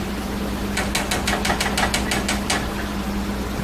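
A spoon clicking against the side of a small stainless steel saucepan as sauce is stirred: a quick run of about a dozen light clicks, roughly seven a second, starting about a second in.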